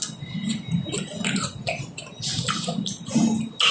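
Close-up mouth sounds of eating an ice cream bar: small wet lip smacks, licking and chewing, with one sharper smack near the end.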